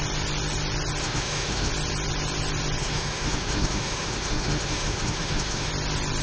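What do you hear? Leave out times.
Steady hiss with a constant low hum and no other events. This is the noise floor of an old film soundtrack transfer with no recorded sound on it.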